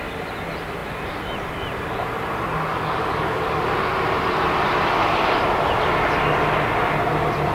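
Road traffic: a bus passing on the road, its noise swelling over a few seconds and then holding steady, with a few bird chirps at the start.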